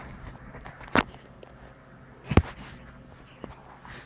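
Soft rustling, then two sharp knocks about a second and a half apart: handling noise from a handheld camera moving close against a dog's curly fur.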